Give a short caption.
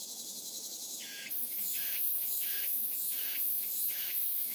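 Outdoor chorus of insects: many short, rapid chirps over a steady high-pitched buzz.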